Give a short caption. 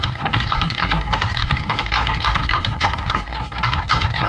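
Wire balloon whisk beating a thin liquid in a plastic bowl.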